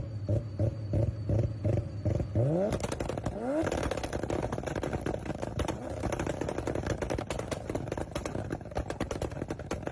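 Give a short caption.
Mk5 Toyota Supra's turbocharged inline-six revved hard and held high with a dense crackle of exhaust pops and bangs.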